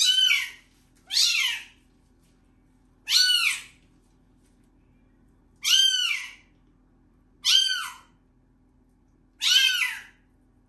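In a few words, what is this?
kitten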